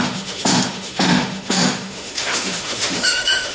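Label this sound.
file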